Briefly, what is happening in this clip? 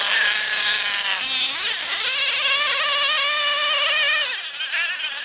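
Modified O.S. .28 two-stroke nitro glow engine in a Mugen 5T RC truggy, revving high and falling back over and over as the truck accelerates, slows and turns.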